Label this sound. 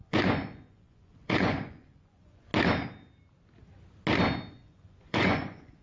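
pistol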